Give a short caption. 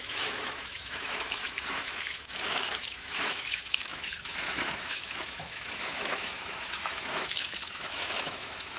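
Running water splashing onto spinach leaves in a bamboo basket as a hand swishes and turns the leaves to rinse them.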